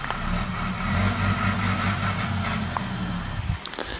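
An engine idling with a low, steady rumble, with a faint click just after the start and another about three seconds in.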